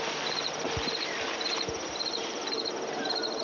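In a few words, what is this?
cricket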